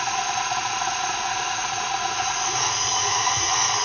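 Electric stand mixer running steadily with its dough hook, kneading yeast dough in a glass bowl: an even motor whine with several constant tones.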